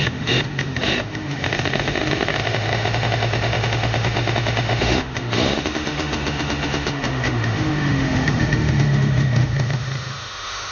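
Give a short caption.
Yamaha 125ZR's single-cylinder two-stroke engine running.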